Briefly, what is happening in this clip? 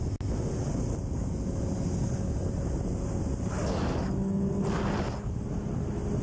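Heavy wind rush over the microphone of a Yamaha R1 sport bike at high highway speed, with the bike's inline-four engine note faint and steady underneath.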